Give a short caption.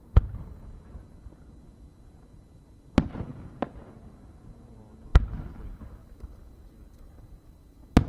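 Aerial fireworks shells bursting overhead.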